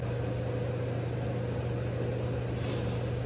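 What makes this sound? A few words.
machine hum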